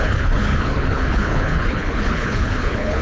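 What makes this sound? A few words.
elevated train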